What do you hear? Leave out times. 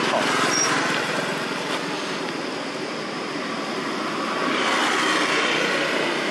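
A motor scooter passing on the road.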